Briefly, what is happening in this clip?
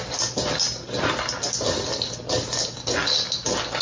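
Oiled, seasoned pumpkin seeds being stirred with a spatula in a stainless steel mixing bowl.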